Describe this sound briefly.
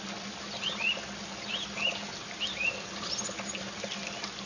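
Cattle mooing.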